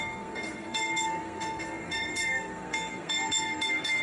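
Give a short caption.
Generators on a row of parked satellite broadcast vans running.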